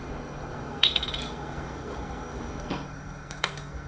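Handling of a plastic cooking-oil bottle: a sharp plastic crackle about a second in, then a few faint clicks.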